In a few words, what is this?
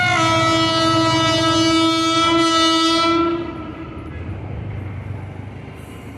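train horn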